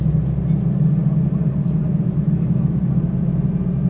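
Mercedes-Benz O 530 G Citaro articulated bus's diesel engine and drivetrain running steadily, heard on board while the bus is driving: a strong, even low hum with a few faint clicks.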